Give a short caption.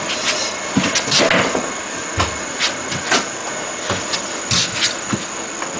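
Irregular clicks, taps and knocks of hand tools and fittings being handled during work on an air conditioner's outdoor unit.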